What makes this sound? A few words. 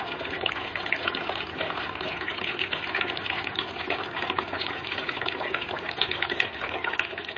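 water stream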